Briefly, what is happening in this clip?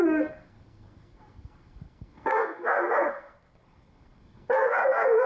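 Young German Shepherd, 8½ months old, howling.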